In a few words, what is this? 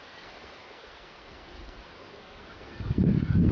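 animal chirp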